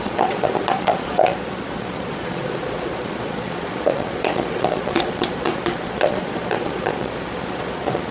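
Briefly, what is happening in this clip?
Spatula scraping and tapping against the inside of a plastic cup while thick cold process soap batter is scooped out into the mold: sharp clicks and taps in three bouts.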